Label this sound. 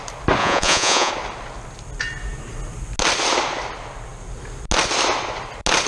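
gunshot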